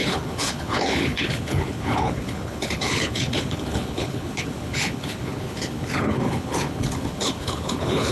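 Small scissors snipping faintly through paper in an irregular run of soft snips while fussy cutting around a stamped sentiment.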